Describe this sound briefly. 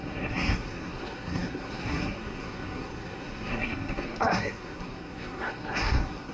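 Fast river water rushing under and around an inflatable whitewater raft.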